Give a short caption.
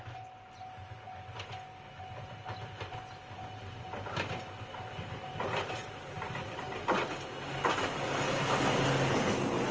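Ohmi Railway 301F, a chopper-control electric train, approaching and passing close by, its wheels clacking over rail joints.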